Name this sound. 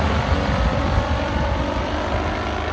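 paramotor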